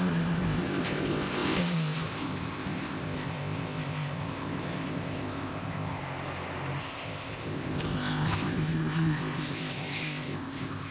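Aston Martin Vantage GT3 Evo's 4.0-litre twin-turbo V8 racing on track, its note holding steady at high revs and stepping down in pitch about one and a half seconds in and again near the end. A sharp crack comes about one and a half seconds in.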